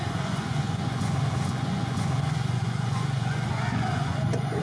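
A steady low hum of a motor engine running.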